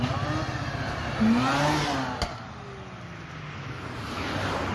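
A car accelerating hard past, its engine note rising and loudest about one and a half seconds in, then falling away as it drives off. A sharp click about two and a half seconds in, and the engine note rises again near the end.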